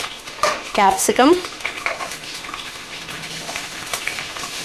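Cashews and chopped green capsicum frying in hot oil in a non-stick kadai, with a steady crackle and sizzle of many small pops as the pepper pieces are dropped in. A single sharp knock comes a little over half a second in.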